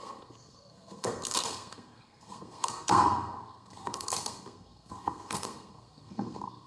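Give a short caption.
A cleaver chopping pumpkin slices into chunks on a wooden chopping board. About a dozen irregular chops as the blade cuts through the firm flesh and strikes the board, a few of them much louder than the rest.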